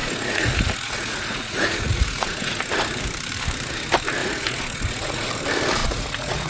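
Mountain bike riding over a rough dirt trail: steady tyre noise on gravel with frequent sharp clicks and rattles from the bike, and scattered low thumps.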